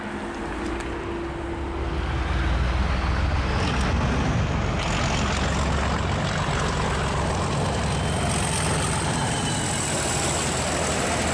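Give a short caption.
Class 37 diesel locomotive, its English Electric V12 running, passes close hauling two unpowered Class 20 locomotives.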